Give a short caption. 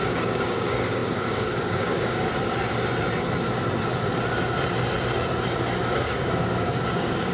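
Steady engine and tyre noise of a car being driven, heard from inside the cabin, the engine note shifting slightly.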